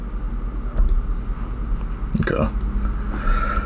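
A few faint computer mouse clicks over near silence, the clearest about a second in.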